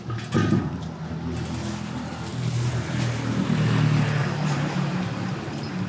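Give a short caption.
Cleaver chopping grilled pork on a wooden board.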